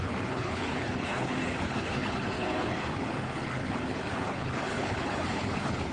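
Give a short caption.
Double-stack intermodal train's well cars rolling past on the rails with a steady rumble and clickety-clack.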